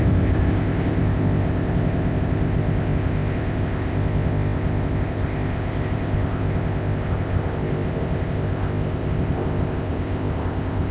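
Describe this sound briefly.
Airbus A350-1000 jet airliner flying past during a display.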